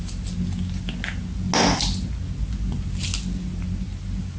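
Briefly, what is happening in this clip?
Clear slime with foam beads and sequins being squeezed from a plastic piping bag into a glass bowl and pressed with fingers: scattered small wet clicks and pops.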